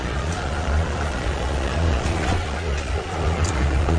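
Escalator running, a steady low mechanical hum and rumble with a few faint ticks.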